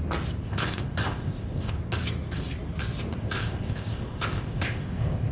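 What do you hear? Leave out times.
A deck of large oracle cards being shuffled by hand, overhand.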